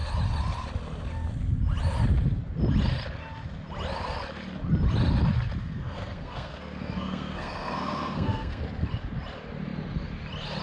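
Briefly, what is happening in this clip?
HBX 16889 1/16-scale brushless RC monster truck driving on stone paving: its electric motor and drivetrain whir in repeated surges as the throttle is worked, with tyre noise on the stone.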